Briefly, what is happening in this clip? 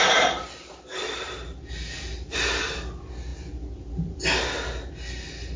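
Barbell with bumper plates dropped onto rubber gym flooring.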